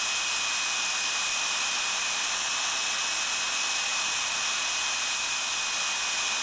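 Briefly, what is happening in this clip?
Jet Central Rabbit model turbine engine running at high speed: a steady high whine over a rushing hiss.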